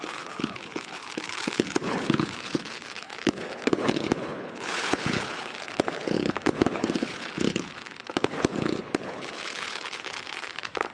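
Consumer (Class C) fireworks going off overhead: many sharp bangs and crackling pops in quick, irregular succession over a continuous crackle.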